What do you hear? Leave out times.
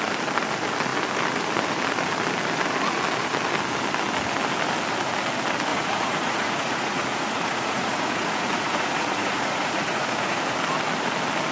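Steady rush of a muddy river in flood: fast, turbulent water running past the bank without a break.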